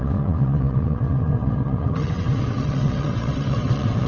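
Steady low mechanical running noise from the open Pit Boss pellet grill with its wind-up rotisserie turning the chicken. About two seconds in, a steady high hiss suddenly joins it.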